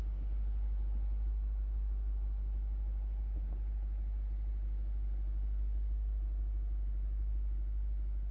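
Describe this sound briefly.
2022 Chevrolet Corvette's 6.2-litre LT2 V8 idling, a low, even rumble that holds steady throughout.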